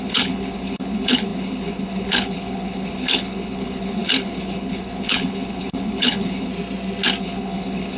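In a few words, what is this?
clock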